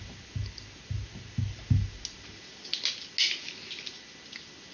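A marker writing on a whiteboard, with soft low thumps at an uneven pace as the pen strokes against the board. From about three seconds in come a few sharp plastic clicks as several markers are handled together; the loudest click is about three and a half seconds in.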